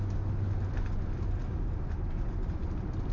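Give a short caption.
Steady low rumble of a road vehicle driving along a city street, engine and road noise without a break.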